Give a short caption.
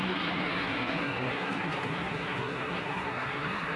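A car passing close by.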